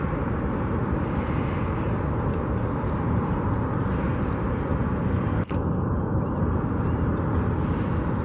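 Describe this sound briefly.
Steady low outdoor rumble, like wind or traffic noise on the microphone.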